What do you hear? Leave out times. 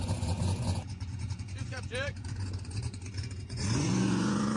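Turbocharged V8 of a Mustang drag car running at idle with a steady low rumble; later the engine is revved.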